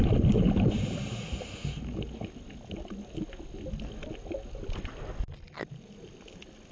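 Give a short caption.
Scuba diver's breathing heard underwater.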